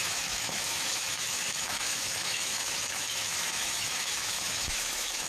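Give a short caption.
Tuna slices searing in hot oil in a frying pan, sizzling steadily, with a few light clicks of a utensil as they are turned.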